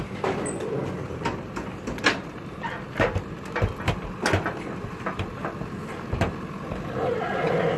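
A horse's hooves clopping on a paved street as it is led at a walk, in separate, irregular knocks over a steady low hum.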